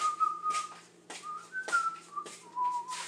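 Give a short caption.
A person whistling a short, wandering tune of several notes. Underneath, ground pepper is shaken from a small jar in short rattling shakes.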